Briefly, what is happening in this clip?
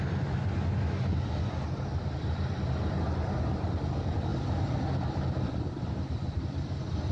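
Diesel freight train approaching with a steady low rumble.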